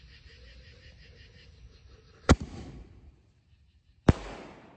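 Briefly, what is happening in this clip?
Consumer artillery ball shell being fired.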